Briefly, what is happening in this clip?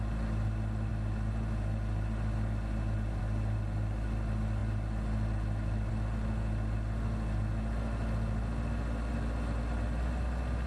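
Formula Two single-seater's turbocharged four-cylinder engine idling steadily, heard from the cockpit, with no revving.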